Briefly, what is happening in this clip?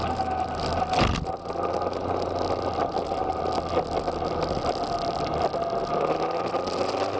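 Yamaha XJ6's 600 cc inline-four engine running on the move, its revs rising and falling again and again, over a steady rush of wind noise.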